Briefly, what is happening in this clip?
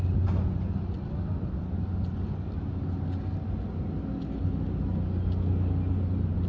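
Steady low mechanical hum with an even background noise, like an engine or motor running without let-up.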